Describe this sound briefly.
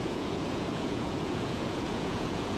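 Pacific surf washing and breaking, with wind on the microphone.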